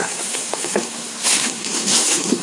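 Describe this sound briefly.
Small cardboard boxes being handled and set down on a tiled floor: scattered light taps and knocks.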